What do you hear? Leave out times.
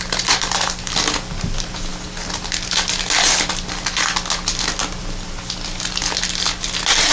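Plastic wrappers of 2017 Diamond Kings baseball card packs being torn open and crinkled, with the cards rustling as they are handled, in irregular bursts of crackle. A faint steady low hum runs underneath.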